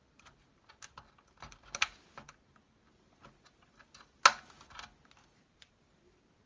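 Fingers prying a socketed video RAM chip out of its socket on a TRS-80 Model 1 circuit board: a scattered series of small clicks and scrapes, the loudest click about four and a half seconds in.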